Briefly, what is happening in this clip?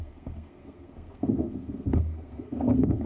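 Choppy sea water slapping and sloshing against the hull of a fishing kayak in irregular surges, with a few light knocks.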